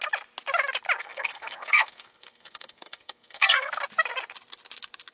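Scissors cutting through a stiff plastic clamshell blister pack: quick clicks of the blades and plastic, with several short squeaks and creaks from the rigid plastic as it is cut and bent.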